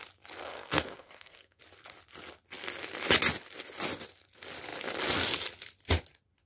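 Clear plastic clothing bag crinkling and rustling as it is handled and opened to take out a garment, with a sharp knock near the end; the rustling stops about six seconds in.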